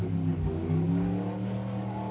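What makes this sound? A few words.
off-road vehicle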